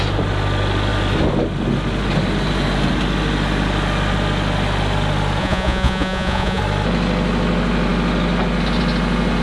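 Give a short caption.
Kubota L4701 tractor's diesel engine running steadily, its pitch changing a few times.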